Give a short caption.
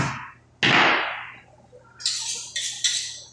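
Butchering work on a hanging beef carcass.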